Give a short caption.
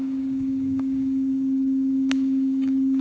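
A single steady pure tone, growing slightly louder.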